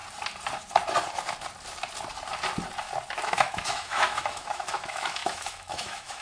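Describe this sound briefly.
Hands rummaging and shuffling through a box of paper stickers: a steady rustle with many small clicks.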